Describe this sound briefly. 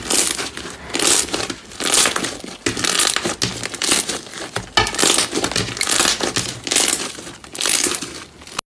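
Hands pressing, squeezing and kneading soft pink slime: dense runs of sharp pops and clicks as the slime is worked.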